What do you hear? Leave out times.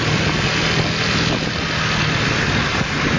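Heavy rain laden with volcanic ash and small stones falling on cars and a street, a dense steady rush mixed with traffic noise. It changes abruptly several times.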